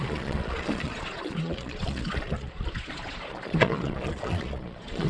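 Wind on the microphone and choppy sea water splashing around a boat's hull, with no engine running. There is a single sharp knock a little before four seconds in.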